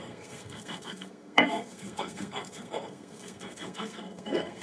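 Dried shrimp being ground on a stone sil: repeated gritty stone-on-stone rubbing strokes, about two a second, with one sharp knock about one and a half seconds in.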